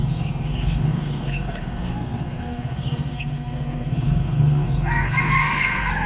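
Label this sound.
rooster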